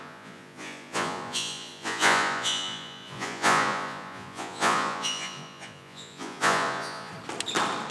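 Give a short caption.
Squash rally.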